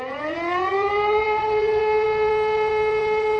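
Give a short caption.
E57 electromechanical air-raid siren starting up.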